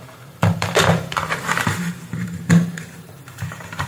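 A run of knocks and clicks from hands working on a workbench: multimeter test probes being set down and a small plastic satellite receiver being picked up and handled. The two loudest knocks come about a second in and again a little before three seconds.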